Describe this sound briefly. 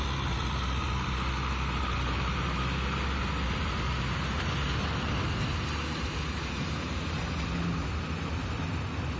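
Tractor diesel engine running steadily under load as its rotary tiller churns through mud and water in a flooded rice paddy.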